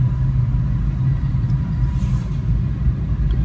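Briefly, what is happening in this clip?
Freight train of autorack cars rolling past, its wheels on the rails making a steady low rumble.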